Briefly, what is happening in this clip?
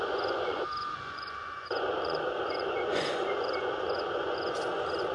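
Outdoor ambience.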